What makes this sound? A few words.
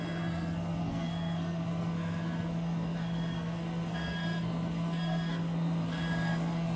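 construction machine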